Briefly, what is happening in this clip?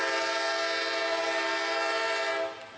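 Freight locomotive's multi-note air horn sounding a string of blasts for the road crossing: a long blast, a short one, a broken run of long and short blasts.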